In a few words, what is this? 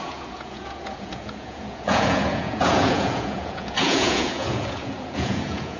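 packing machine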